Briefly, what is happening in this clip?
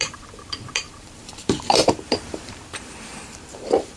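Steel tweezers clinking and tapping against a glass jar of cleaning fluid while small watch parts are picked out.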